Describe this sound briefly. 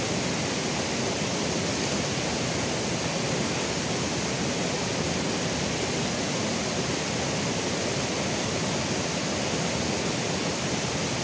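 Steady rushing of a shallow river running over rocks, an even noise that does not change.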